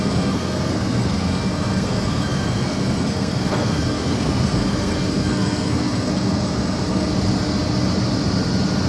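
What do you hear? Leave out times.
Steady running noise of a Woodmaster 5-axis CNC wood machining centre: an even, high rushing hiss over a low hum.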